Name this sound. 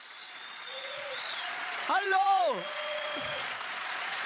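audience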